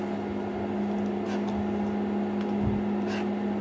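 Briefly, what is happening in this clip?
Steady electrical hum of an induction cooktop, with a metal spoon scraping and knocking against a pan as thick black sticky rice is stirred.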